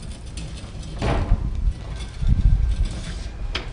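Tent canvas rustling as the hinged shell lid of a 1988 Combi Camp tent trailer is swung over, then low thuds about two and a half seconds in as the lid and its frame come down, with a few more fabric rustles near the end.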